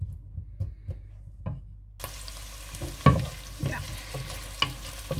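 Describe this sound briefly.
A wooden spoon stirs diced onions in olive oil in a nonstick pan, knocking and scraping against it now and then.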